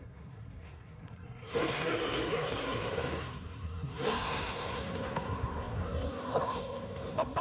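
Dynam Hawk Sky RC plane's electric motor and propeller whining up sharply about one and a half seconds in, dropping off after a second and a half, then spinning up again and holding a steady whine as the plane rolls along the ground and lifts off.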